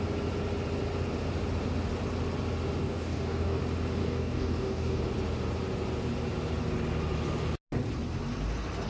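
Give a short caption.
A moving bus from inside the cabin: steady engine and road drone with engine tones shifting slightly in pitch.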